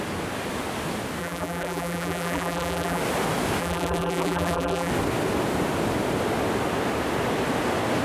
Brooklyn, NY, USA - Under the Boardwalk, Coney Island Beach.
Under the Boardwalk, Coney Island Beach.
Zoom H4n
8 November 2016, ~14:00